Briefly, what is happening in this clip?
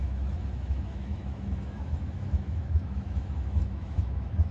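Freight train tank cars rolling past close by: a steady low rumble of steel wheels on the rails.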